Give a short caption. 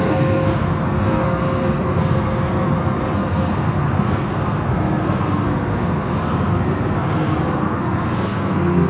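Automatic car wash at work: spinning cloth brushes and wash strips scrubbing and slapping the car while water sprays, a steady dense rush.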